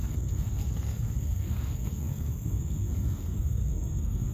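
Crickets or other insects chirring in a steady high-pitched drone, over a continuous low rumble.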